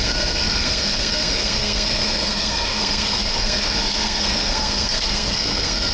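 A string of BNSF diesel-electric locomotives running light passes close by. Their engines drone steadily and their wheels rumble on the rails, with a few sharp clicks, easing off slightly as the last units go by.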